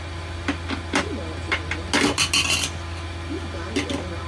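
Scattered light clicks and clinks of small hard objects being handled, with a quick run of clinking about one and a half seconds in, over a steady low hum.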